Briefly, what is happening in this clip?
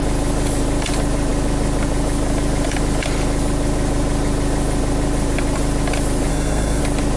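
Ford Fiesta MK7's 1.4 L Duratorq TDCi (DV4) diesel engine idling steadily, heard from inside the cabin.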